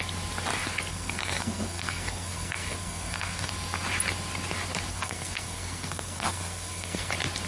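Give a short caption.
Grooming brush raking through a cat's fur.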